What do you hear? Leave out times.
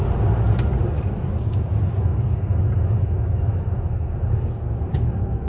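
Lorry engine running, heard from inside the cab, as the truck moves slowly through a yard: a steady low drone that rises and falls with the throttle.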